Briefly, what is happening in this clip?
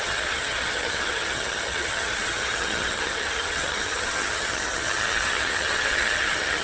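Handheld hair dryer blowing steadily while drying long hair: a constant rushing hiss with a faint high steady whine.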